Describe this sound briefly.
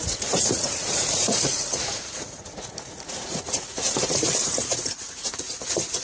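A husky moving about on its leash, panting, with occasional whines and the jingling of its metal leash clip and collar. The dog is restless and wants to go inside.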